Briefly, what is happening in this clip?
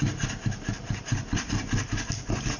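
A hand beating soft, wet focaccia dough in a glass bowl.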